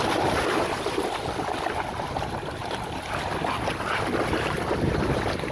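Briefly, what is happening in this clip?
Dogs splashing as they run through shallow seawater, a string of irregular quick splashes, with wind buffeting the microphone.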